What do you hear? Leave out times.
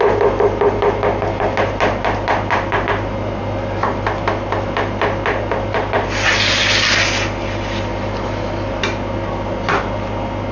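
Kitchen knife cutting soft dough in a round aluminium baking tray.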